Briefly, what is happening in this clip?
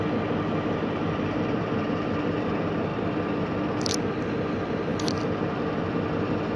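Diesel engine idling with a steady, unchanging hum.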